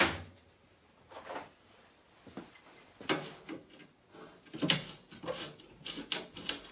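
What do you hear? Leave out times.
Flathead screwdriver working the mounting screws of a Land Rover Series 2A headlight trim ring on a steel grille panel: irregular small metal clicks, taps and scrapes.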